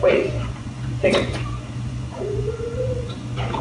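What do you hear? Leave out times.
Dog whining in thin, wavering high whines.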